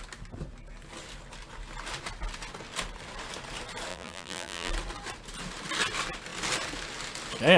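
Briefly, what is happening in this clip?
Brown packing paper being crumpled and pulled out of a cardboard shipping box, with continuous crinkling and rustling throughout.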